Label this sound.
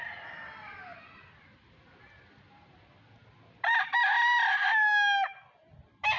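rooster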